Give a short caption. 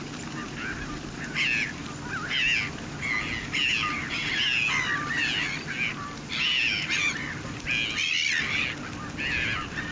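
A flock of wild waterfowl calling over and over, many short overlapping calls in quick succession.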